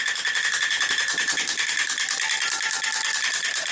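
A battery-operated toy elephant drummer rapidly beating its drum, about a dozen strokes a second, with a steady high tone running through the beat.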